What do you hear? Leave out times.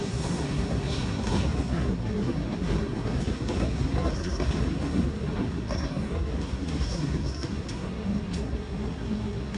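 Freight train cars (covered hoppers and boxcars) rolling past close by, with a steady wheel-on-rail rumble and clatter.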